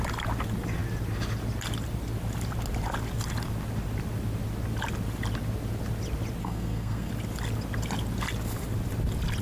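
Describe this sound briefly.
Hands groping in shallow, muddy rice-paddy water: scattered small splashes and squelches at irregular moments over a steady low rumble.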